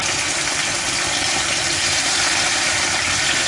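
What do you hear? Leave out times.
Chicken leg pieces frying skin-down in hot sunflower oil in a frying pan: a steady sizzle that grows gradually louder as more pieces go in, with the oil spitting in small sharp pops.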